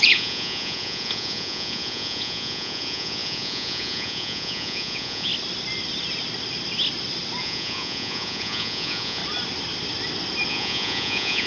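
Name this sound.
insects and birds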